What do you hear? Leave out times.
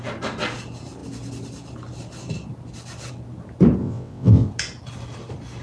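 Cloth rag rubbing and wiping over a painted colander, in soft scuffs.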